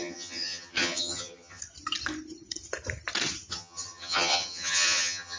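Rolling out a paratha by hand: a wooden rolling pin working the dough on a wooden board, with soft handling noise and a few scattered sharp clicks and knocks.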